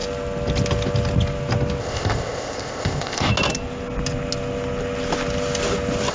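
Scattered knocks and rattles of gear and hands against a fibreglass boat as a big striped bass is landed, with one sharp knock about three and a half seconds in, over a steady low hum.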